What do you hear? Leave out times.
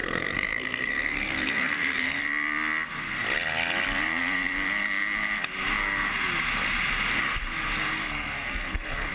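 A 250-class motocross bike's engine, heard from on the bike, revving hard and falling back over and over as the rider throttles and shifts around the track.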